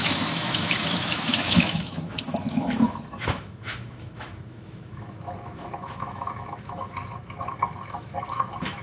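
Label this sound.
faucet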